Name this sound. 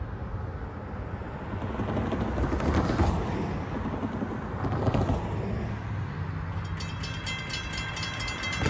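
crossing bell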